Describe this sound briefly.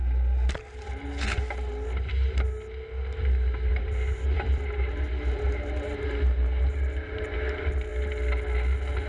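Case skid steer loader's engine running steadily.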